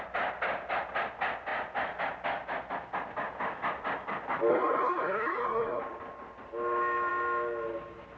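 Steam locomotive working with fast, even exhaust chuffs, about five a second. Then its chord-toned steam whistle sounds four blasts: long, long, short, long, the grade-crossing signal.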